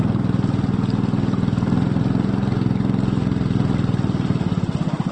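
Small boat's engine running steadily with a fast pulsing hum; near the end its lowest hum drops away.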